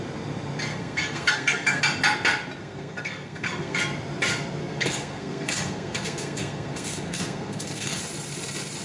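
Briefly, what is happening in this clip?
Stick-welding arc from a homemade half-bridge resonant inverter welder.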